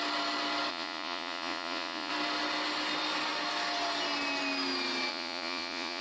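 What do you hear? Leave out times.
Electric meat grinder running steadily as chunks of wild hog pork are pushed through it, a continuous motor hum and whine. Its pitch sags and shifts a few times as the meat loads the motor.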